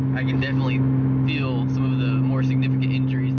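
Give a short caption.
Porsche Cayman S flat-six engine droning steadily at highway cruise, heard inside the cabin.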